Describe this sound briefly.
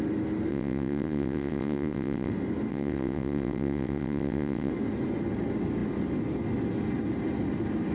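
The CFM56-7B turbofan engines of a Boeing 737-900ER at takeoff thrust, heard from inside the cabin over the wing during the takeoff roll.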